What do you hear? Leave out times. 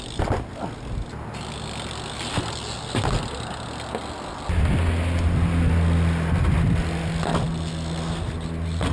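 BMX bike being ridden and tricked on pavement: several sharp clacks of the wheels and frame hitting the ground.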